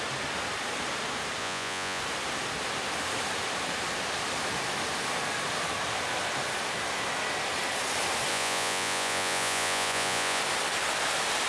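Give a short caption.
Ocean surf breaking.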